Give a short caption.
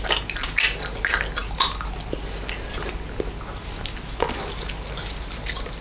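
Bubble gum chewed close to the microphone.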